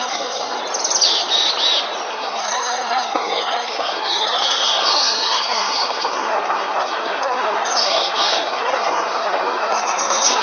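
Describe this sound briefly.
Wild birds chirping and calling in short, scattered phrases over a steady background hiss.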